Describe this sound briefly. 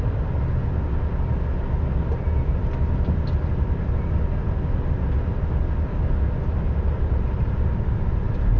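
Engine and road noise of a heavy vehicle heard from inside its cab while driving, a steady low rumble.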